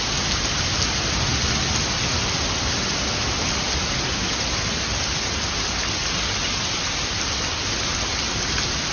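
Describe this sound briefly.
Steady heavy rain falling.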